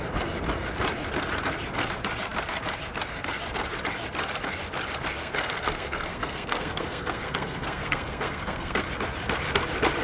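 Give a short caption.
Boston Dynamics Spot robot dog walking, its feet tapping the ground in a quick, irregular patter of light steps over a steady background hum.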